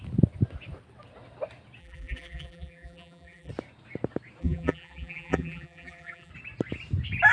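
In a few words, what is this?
rooster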